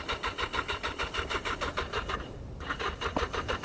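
Motorcycle's electric starter cranking the engine over in a steady rapid rhythm without it catching, with a brief pause about two and a half seconds in before cranking resumes.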